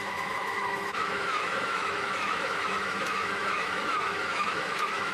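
Electric stand mixer running, its dough hook kneading bread dough in a glass bowl with butter being worked in. The motor whine steps up in pitch about a second in and then wavers slightly.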